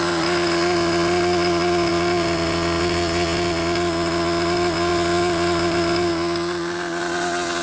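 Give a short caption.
SuperTigre G51 two-stroke glow model-airplane engine with a 10x6 propeller, running steadily at high revs on a test stand during break-in, not yet peaked. Its pitch holds steady.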